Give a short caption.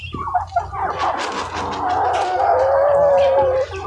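A flock of white meat chickens (broilers) clucking and chattering together as they crowd in on scattered feed.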